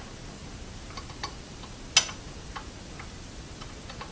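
Scattered small, irregular clicks of a Torx screwdriver tip working into a screw on a metal earthing connector inside a 3D printer frame, with one sharper click about two seconds in.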